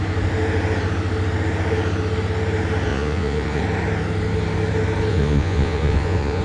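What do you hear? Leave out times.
Diesel engine of a heavy road-building machine, a motor grader or roller compactor, running steadily under work as a continuous low hum with a steady higher drone above it.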